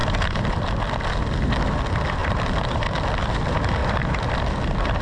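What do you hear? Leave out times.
Marble- to half-dollar-sized hail and wind-driven rain pelting the vehicle, a steady dense rattle of impacts, with wind noise on the microphone.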